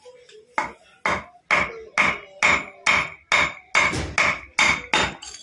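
About a dozen hammer blows on metal, roughly two a second, starting about half a second in and stopping near the end, each with a short metallic ring: a 6905 ball bearing being driven onto its seat.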